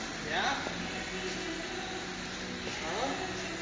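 Steady background hum of a large garage, with a few faint fixed tones in it, under two short spoken words and a child's brief voice.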